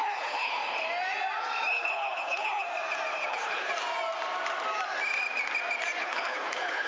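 Many voices of a crowd of karate coaches and spectators shouting and calling over one another, some calls drawn out. A few sharp knocks are scattered through it.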